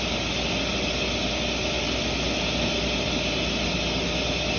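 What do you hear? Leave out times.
Steady drone of running shop machinery.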